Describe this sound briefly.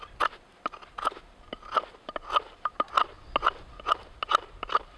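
Fixed-blade knife whittling a wooden mallet handle.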